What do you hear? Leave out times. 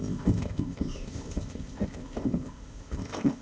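Drift boat oars being rowed in their oarlocks.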